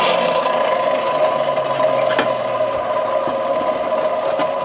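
Forge blower running steadily, an even whirring hum with a constant whine, while the fire is driven up to welding heat. A couple of faint clicks sound in the middle.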